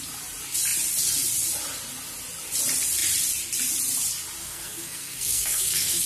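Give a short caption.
A bathroom tap running into the sink while a man rinses his face after shaving.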